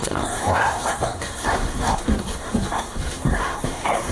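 Two large dogs play-wrestling: short grunts and growls with huffing breaths, coming every half second or so, mixed with scuffling on the rug.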